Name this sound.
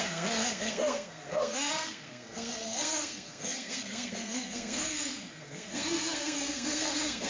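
nitro RC car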